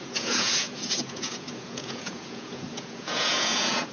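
Black felt-tip marker drawn along the edge of a wooden ruler on paper, a steady stroke of under a second near the end, after a light tap at the start.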